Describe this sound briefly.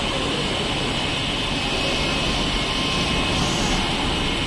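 Steady running noise of a PET sheet extrusion line, an even machine din with a steady high-pitched hiss over it.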